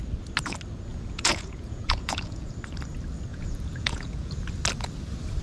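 A person slurping water straight from a shallow stream with his mouth: a run of irregular sharp sips and small splashes, close to the microphone, over a low steady rumble.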